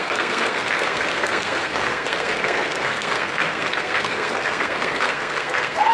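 A large audience of teenagers applauding steadily. One long, held cheer rises above the clapping near the end.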